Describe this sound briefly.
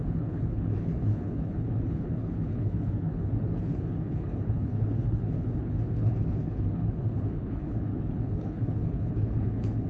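Cabin sound of a Siemens Nexas electric suburban train running: a steady low rumble throughout.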